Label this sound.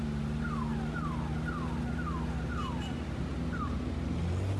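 SUV engine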